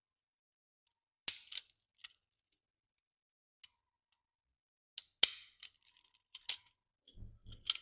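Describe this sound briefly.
Handling noise from unwrapping and handling a die-cast toy truck: the plastic wrapper crinkles, and small clicks and taps come as the metal-and-plastic truck parts are handled and set in the cardboard box. The sounds come in short bursts with silent gaps between them.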